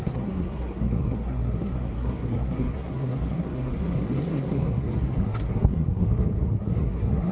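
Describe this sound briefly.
Vehicle engine running steadily while driving through street traffic, with road noise.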